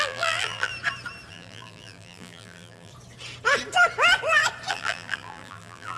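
A person laughing in high-pitched giggles, in two bouts: one right at the start and another about halfway through, with a quieter stretch between.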